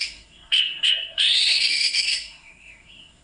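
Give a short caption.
Orange-headed thrush (anis merah) singing loud, varied whistled phrases with rapid runs of notes.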